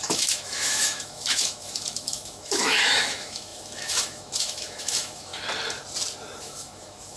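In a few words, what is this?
dough kneading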